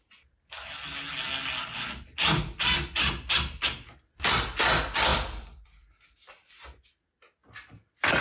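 Makita cordless impact driver driving screws through a wooden strip into chipboard: the motor runs steadily for a moment, then hammers in a string of short bursts as the screw seats, with one more short burst near the end.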